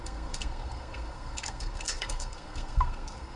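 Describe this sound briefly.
Drips and small splashes of liquid as thick, jelly-like beef bone broth (sagol) is tipped and rinsed from a glass bowl into a pot of stock, in scattered short ticks.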